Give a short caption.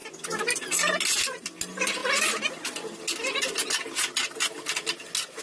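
Irregular metallic clicks and clinks of steel being worked by hand in a lever-operated scroll-bending jig on a steel table.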